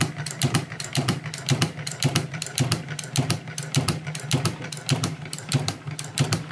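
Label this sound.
sewing machine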